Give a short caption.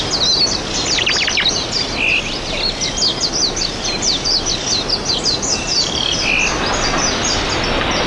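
Many small animals calling outdoors: a dense run of short, high chirps over a faint steady hiss, with an occasional lower, shorter call.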